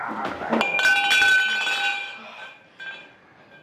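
Metal pole clanging: a couple of knocks, then a loud metallic clang about a second in that rings on and fades away over about two seconds.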